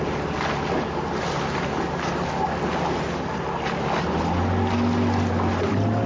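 Wind and waves around a boat on open water, with water slapping sharply at uneven intervals. A low steady drone comes in about two-thirds of the way through.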